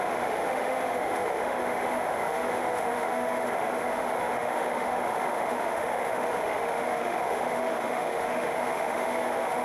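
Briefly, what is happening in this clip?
Tractor diesel engine running at a steady speed, heard loud from inside the cab.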